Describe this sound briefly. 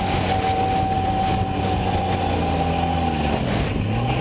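Side-by-side UTV's engine running under throttle while driving over sand dunes, heard from on board.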